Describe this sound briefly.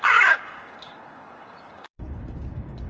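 Hooded crow cawing.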